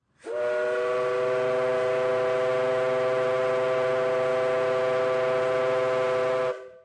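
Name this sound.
steam whistle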